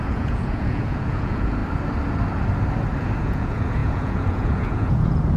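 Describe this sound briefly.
A steady low rumble of distant engines.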